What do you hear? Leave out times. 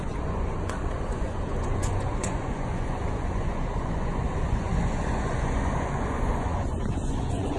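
Road traffic: cars and buses passing on a city street, a steady rumble.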